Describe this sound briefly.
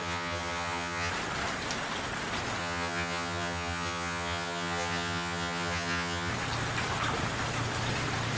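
Steady rain on a roof, a continuous hiss with many individual drops ticking through it.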